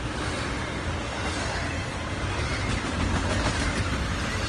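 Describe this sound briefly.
Norfolk Southern intermodal freight train's double-stack container cars rolling past at close range: a steady heavy rumble of steel wheels on rail, with repeated clicks over the rail joints.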